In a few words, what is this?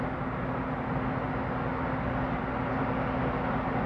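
background hum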